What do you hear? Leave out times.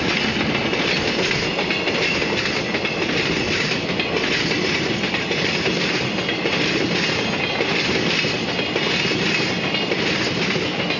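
Empty container flat wagons of a freight train (Koki 104 and Koki 107 types) rolling past close by at a steady speed, their wheels clattering over the rail joints in an even rhythm over a continuous rumble.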